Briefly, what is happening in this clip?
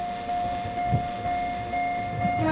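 A level-crossing warning signal sounds a steady tone while a small narrow-gauge sugar-cane railway diesel locomotive approaches, giving four short horn blasts.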